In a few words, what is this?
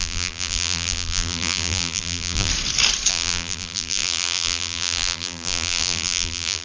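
dry leaves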